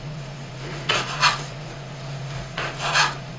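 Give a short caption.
A kitchen knife chopping rolled-out homemade noodle dough on a cutting board.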